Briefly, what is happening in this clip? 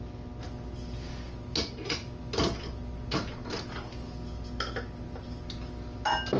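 Chuck key clinking and clicking in a metal lathe's three-jaw chuck as the jaws are loosened to free a wooden pipe: a string of separate sharp metal knocks.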